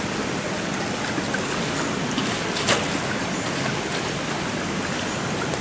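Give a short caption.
Shallow creek flowing steadily over stones.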